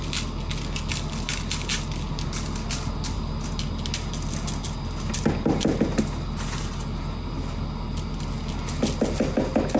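Spice jar of chili powder being shaken, its contents knocking inside the jar: a short burst of about five sharp taps about halfway through, then a quicker run of about ten evenly spaced taps near the end, with faint ticks between.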